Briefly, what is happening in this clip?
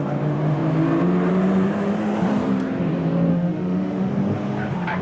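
A sports car's engine heard from trackside as it laps a tight circuit, revving up through the gears and dropping back over and over, with tyres squealing in the corners.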